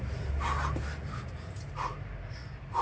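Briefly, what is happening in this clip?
A person breathing hard in repeated short gasps, out of breath from a hard kettlebell and bodyweight circuit.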